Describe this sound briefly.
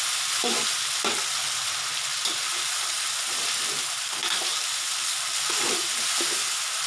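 Cooked rice frying in a metal wok with a steady sizzle.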